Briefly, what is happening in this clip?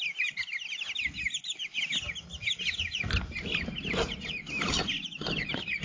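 A brooder of young chicks, Cornish Cross broiler chicks among them, peeping constantly in rapid high chirps. Scattered knocks and bumps come through.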